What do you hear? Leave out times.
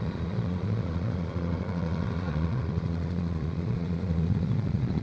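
A procession of motorcycles riding past one after another, their engines running continuously, with pitch rising and falling as individual bikes pass and rev.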